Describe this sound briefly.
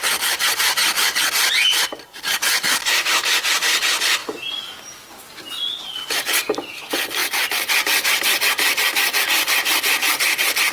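Roasted half-young coconut scraped on a long stainless-steel hand grater: rapid rasping strokes in runs, broken by several short pauses.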